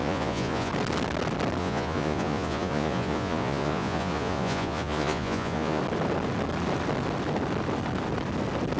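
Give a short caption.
Twin engines of a Lockwood Aircam open-cockpit plane droning steadily in flight, with heavy wind rushing over the microphone.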